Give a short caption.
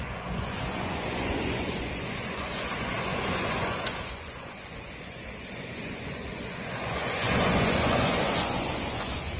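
Small sea waves breaking and washing up onto a sandy shore.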